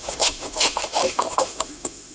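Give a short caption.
Long-bladed knife chopping and scraping bark off a green log, the bark peeling away in strips.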